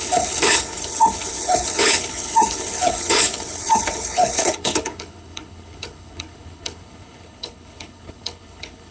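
Majak cuckoo clock calling several times, each call a higher then a lower note with an airy puff, then the clock ticking steadily once the calls stop.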